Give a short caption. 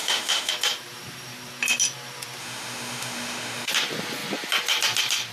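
Wooden mallet tapping the joints of a wooden chair frame together, in quick runs of light knocks with short pauses between.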